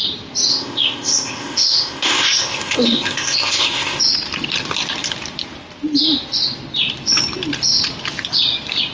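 Small birds chirping in quick, short, high calls, over crisp crunches of Cheetos being chewed, with one loud sharp crackle about two seconds in.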